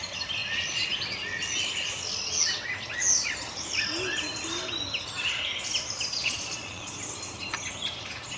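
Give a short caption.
Several songbirds singing and calling together in woodland, a dense, continuous mix of overlapping high chirps and quick phrases.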